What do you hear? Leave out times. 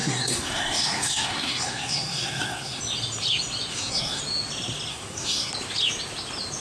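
Animal calls.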